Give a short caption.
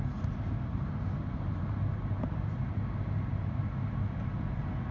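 Steady cabin noise inside an Airbus A350-900 in descent, a deep rumble of airflow and Rolls-Royce Trent XWB engines heard from a window seat beside the wing, with faint steady tones above it and a few faint ticks.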